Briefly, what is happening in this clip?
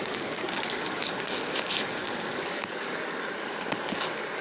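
Knife slicing a red onion on a plastic cutting board.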